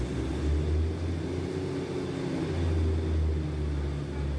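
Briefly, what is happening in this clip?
Diesel railcar's engines running hard as the train pulls out of the platform.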